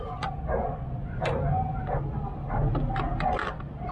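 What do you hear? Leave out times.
Hands handling and unfastening parts at a car's firewall beside an oil catch can: a string of sharp clicks, taps and rattles of plastic and metal, with short squeaky tones in between.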